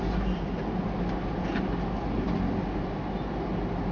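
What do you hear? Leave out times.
Steady engine and road noise of a car moving slowly in heavy city traffic, with a low hum and a few faint clicks.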